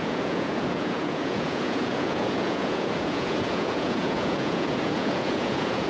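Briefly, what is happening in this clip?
Ocean surf washing onto a sandy beach, a steady rushing noise with no clear breaks between waves.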